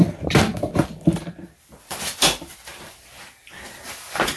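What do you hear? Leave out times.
Irregular knocks, bumps and rustling from handling as a small dog is carried and lowered into a bathtub.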